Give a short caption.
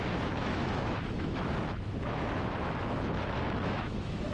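Steady wind rushing over the microphone of a motorcycle rider on the move, with the bike's engine running underneath as a low hum.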